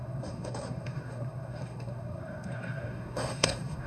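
Cardstock being handled and pressed flat by hand on a craft mat: faint paper rustling, with a brief, sharper rustle and tap about three and a half seconds in as the glued white insert is set onto the black card base.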